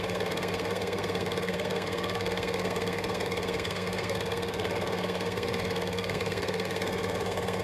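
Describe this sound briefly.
Cine film projector running: a steady, rapid mechanical clatter from the film-advance mechanism, with a constant hum beneath it.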